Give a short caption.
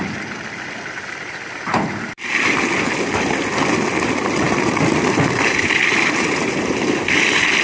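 Water gushing from a PVC pipe into a plastic-lined pond, splashing onto the liner and the water surface.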